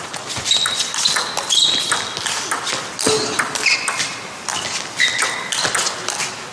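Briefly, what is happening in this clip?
Table tennis rally: the ball clicking sharply off the rackets and table in quick alternation, with short squeaks of shoes on the court floor.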